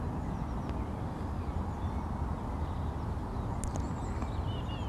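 Outdoor lakeside ambience: a steady low background rumble with faint birds chirping now and then, and a single sharp click just before four seconds in.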